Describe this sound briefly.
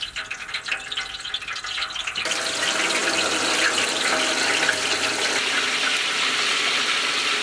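Marinated chicken pieces frying in hot oil in a large, wide metal pan.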